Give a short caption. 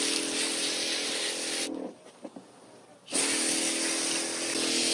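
Sprayer wand spraying liquid fertiliser onto the soil at the base of soybean plants.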